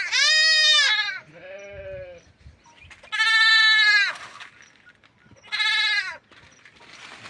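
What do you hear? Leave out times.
Young goat kids bleating, about nine separate calls at differing pitches from more than one animal.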